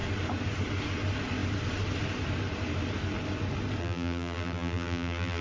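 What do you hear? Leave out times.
Sausage, vegetables and ketchup sizzling in a frying pan, stirred and tossed with a wooden spatula.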